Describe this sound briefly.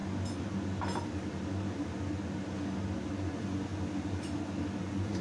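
Scattered sharp clinks and taps of a steel spoon, plates and containers being handled in a kitchen, over a steady low hum.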